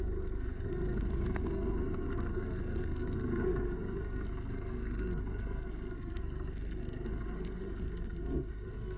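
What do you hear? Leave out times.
Steady low underwater rumble, heard through a camera held below the surface.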